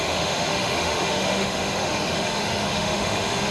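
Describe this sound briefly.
Steady loud noise of an L-29 Delfín jet trainer in flight heard from inside its cockpit: the single turbojet running together with the rush of air over the canopy. A faint high whine in the engine sound drifts slowly up and down in pitch.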